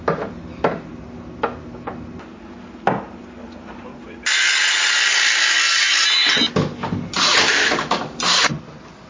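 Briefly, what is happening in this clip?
Tool work: scattered small clicks and snips of electrical cable being stripped.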